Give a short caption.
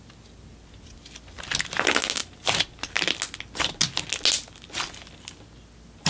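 Thick clay slime squeezed and pressed by hand, giving scattered crackly pops and snaps.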